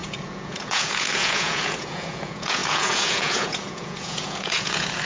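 A knife slicing through a coated woven polypropylene bag, with three sharp crackling rips about one, two and a half, and four and a half seconds in, and scratchy tearing between them.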